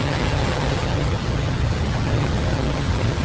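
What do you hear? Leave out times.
Athirappilly Falls in monsoon flood.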